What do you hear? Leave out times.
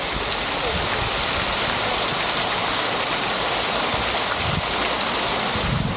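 Steady hiss of falling water, heard at street level.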